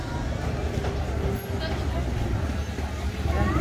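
Busy market-street ambience: a steady low rumble of traffic and motorbikes with faint voices of passers-by. Near the end, nearby speech grows louder.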